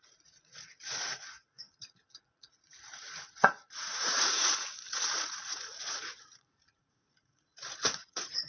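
Hands dusting flour across a rolling board: several bursts of dry rustling and scraping, the longest about three and a half seconds in and lasting a couple of seconds, with a couple of sharp taps.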